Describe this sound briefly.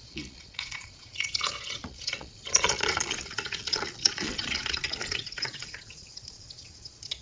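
A cocktail pouring faintly from a metal shaker's strainer top into a glass, a thin stream splashing and trickling.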